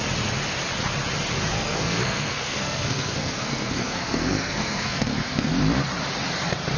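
Trials motorcycle engine revving in short bursts as the bike climbs through a rocky stream, over the steady rush of fast-flowing water. The revs rise about halfway through and again near the end.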